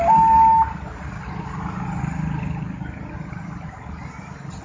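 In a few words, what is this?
level crossing alarm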